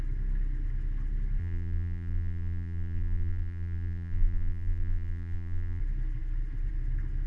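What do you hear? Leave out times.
Mariner outboard motor running steadily at an even cruising speed, a constant low drone that neither rises nor falls.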